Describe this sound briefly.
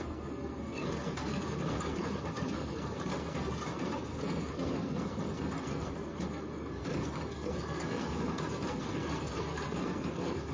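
Gleaner combine running with its grain header engaged, the reel and cutter bar turning with a loud, dense clanking and knocking. It is a really bad noise, caused by a drive chain that was not on correctly.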